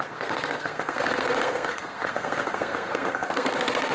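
Airsoft gunfire in full-auto bursts: three rapid strings of shots, roughly fifteen a second, the last and loudest near the end.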